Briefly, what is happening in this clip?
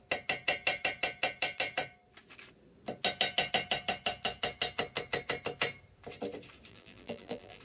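Small ball-pein hammer tapping rapidly around the edge of gasket paper laid on the cylinder's metal flange, cutting out a cylinder gasket.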